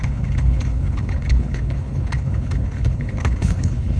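Light, irregular clicks and taps of a stylus writing on a tablet screen, over a steady low hum.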